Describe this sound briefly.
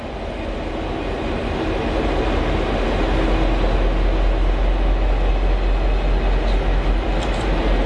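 V/Line N class diesel-electric locomotive and passenger carriages rumbling past at a station, with a steady, loud diesel engine drone.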